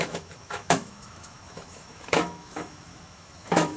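Three sharp knocks and clatters of plastic and metal, about a second and a half apart, as the red plastic recoil starter housing of a Briggs & Stratton Quantum mower engine is worked loose and lifted off.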